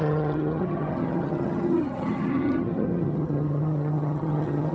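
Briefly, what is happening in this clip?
Racing Mazda Miata's four-cylinder engine heard from inside the cabin while lapping the track.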